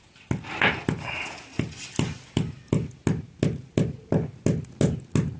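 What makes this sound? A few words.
knocking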